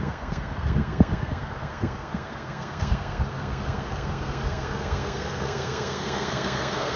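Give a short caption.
Wind buffeting the microphone.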